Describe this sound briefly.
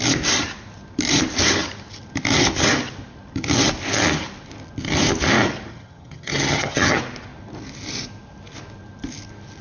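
Kitchen knife chopping an onion on a cutting board.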